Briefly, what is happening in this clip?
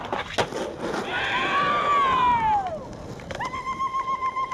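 Skateboard wheels rolling on concrete.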